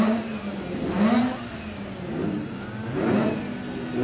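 Turbocharged Mazda 13B twin-rotor rotary engine idling and being blipped several times, each blip a quick rise and fall in pitch.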